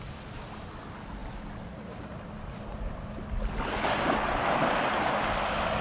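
Waves washing onto a sandy beach, a wave breaking and rushing up about three and a half seconds in and then fading. A faint steady hum runs underneath.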